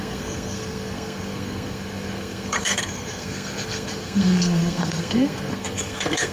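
Kitchen utensils clinking: a sharp double clink about three seconds in, a single click about five seconds in, and another pair near the end. A steady low hum runs underneath.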